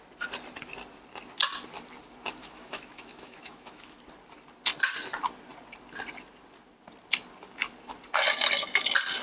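Close-up eating sounds of a spicy frog salad: chewing and biting, with scattered sharp clicks of utensils against dishes.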